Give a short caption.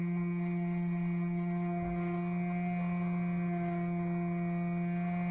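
Motor and propeller of a SkyFly Max radio-controlled model plane, heard from its onboard camera, running with a steady, loud hum as the plane takes off and climbs.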